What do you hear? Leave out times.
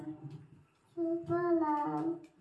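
A young child singing solo into a microphone without accompaniment, in four short phrases of held notes with brief pauses between them.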